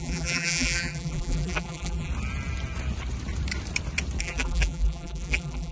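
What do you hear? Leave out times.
Harri sheep ewes bleating.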